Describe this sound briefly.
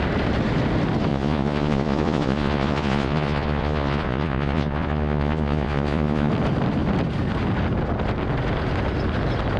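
CCI wooden roller coaster train running at speed over wooden track, a steady loud rumble with rattling clatter from the wheels and structure, and wind buffeting the microphone.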